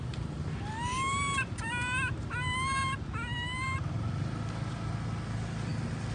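A baby macaque gives four high, whimpering coo calls in quick succession, each rising then falling in pitch, starting about half a second in. A steady low rumble runs underneath.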